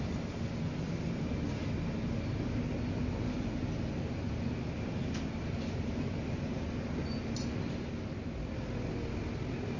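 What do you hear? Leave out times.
Bus engine running with a steady low rumble, its pitch rising and falling several times as it pulls away and changes speed.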